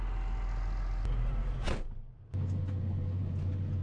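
Farm tractor engine running with a steady low drone. About halfway through there is a single sharp knock and a brief dip, then a steadier, stronger engine drone.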